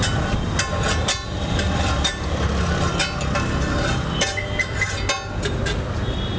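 Steady rumble of street traffic, with scattered short metallic clinks and clatters, a few of them ringing briefly.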